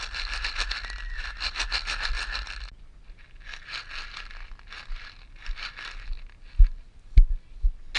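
Crinkling and rattling of a hollow plastic Easter egg being handled and pried open in gloved hands, in two stretches. A few low thumps follow near the end.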